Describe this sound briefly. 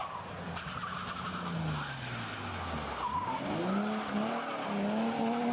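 BMW 3 Series rally car at speed.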